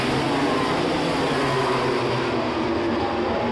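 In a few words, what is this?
racing motorcycle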